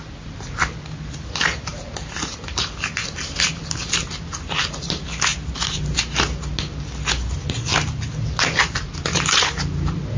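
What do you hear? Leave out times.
Glossy slime being squeezed and kneaded by hand, giving a run of sharp crackling clicks and pops.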